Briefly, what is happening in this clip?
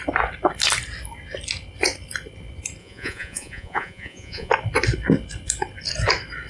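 A person chewing a fruit roll-up strip, with wet, irregular mouth clicks and smacks as the chewy candy is worked between the teeth.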